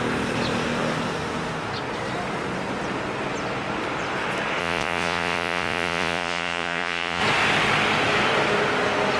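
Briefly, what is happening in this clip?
Steady road traffic noise.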